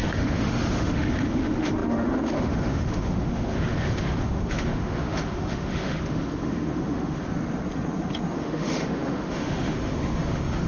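Steady low rumbling outdoor noise with no clear pitch, with a few light clicks scattered through it.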